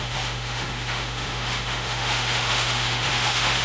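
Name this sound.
line noise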